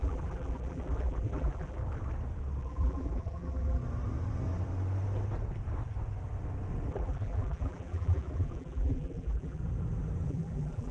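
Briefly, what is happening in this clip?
Yamaha FJR1300A motorcycle's inline-four engine running at road speed, with steady wind noise on the microphone. The engine pitch rises and falls a few times.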